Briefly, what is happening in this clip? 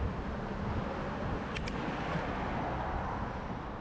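Street traffic noise: a motor vehicle passes close by.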